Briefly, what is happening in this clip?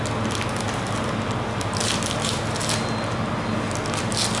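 Plastic wrappers of Oreo Crispy packets crinkling and crackling irregularly as they are handled and slit open with a knife, over a steady low hum.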